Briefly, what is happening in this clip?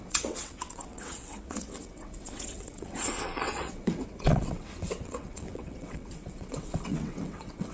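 Mouth and hand eating sounds of a person eating curried skin and rice by hand: wet chewing and lip smacks.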